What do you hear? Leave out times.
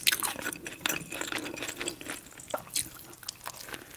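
Close-miked chewing of a fresh rice-paper spring roll with lettuce: a dense run of quick, wet mouth clicks and smacks.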